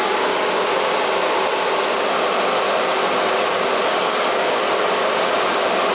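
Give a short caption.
Konstal 105Na tram running: a steady rushing noise with a constant hum.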